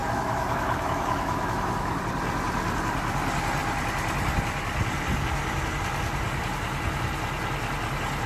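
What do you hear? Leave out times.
1979 Kenworth W900L big-rig diesel engine idling steadily.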